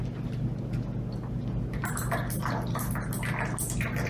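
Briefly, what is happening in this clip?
Worcestershire sauce dripping and splashing from its bottle into a small measuring cup.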